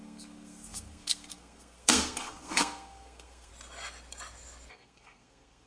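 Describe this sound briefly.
Metal springform cake pan clanking and knocking as it is handled.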